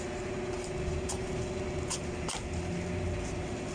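Hands fitting plastic parts onto a gel-ball blaster: four sharp plastic clicks and some handling noise as the gel-ball hopper is pushed into its mount, over a steady low hum.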